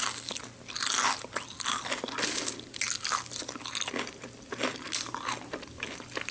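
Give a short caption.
Close-miked biting and chewing of crispy-coated garlic fried chicken: dense, irregular crunching of the breading.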